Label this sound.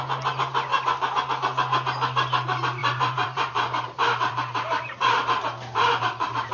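chicken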